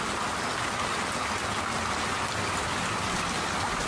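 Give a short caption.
Steady rain falling: an even hiss with scattered ticks of single drops.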